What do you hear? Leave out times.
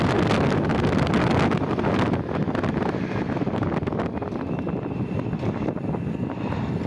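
Wind buffeting the microphone on a moving motorcycle, with road and engine noise beneath as a steady loud rush.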